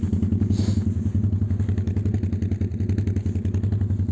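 Quad bike (ATV) engine running steadily under way, with a fast, even pulse of firing strokes.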